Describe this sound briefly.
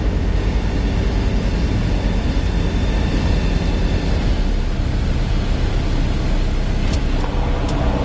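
Light single-engine propeller aircraft's engine and propeller running at low power over a steady rush of noise as it lands and rolls out on the runway.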